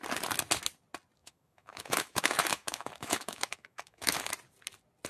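Small clear plastic bags of diamond-painting drills crinkling as they are handled, in a few short bursts.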